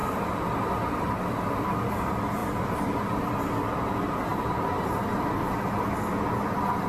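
An MTR M-Train electric metro train running, heard from inside the carriage: a loud, steady rumble of wheels on rail with a steady hum running through it.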